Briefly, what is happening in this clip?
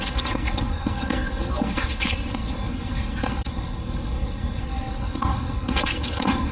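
Tennis balls struck with rackets and bouncing on a hard court during doubles play.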